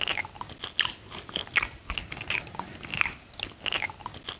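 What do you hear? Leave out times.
Close-miked chewing and biting of mango slices: a dense run of wet mouth clicks and crunches.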